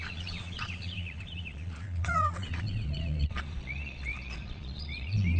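Small birds chirping and calling, many short chirps over a low hum. Near the end a loud, low, steady drone with a fixed pitch comes in.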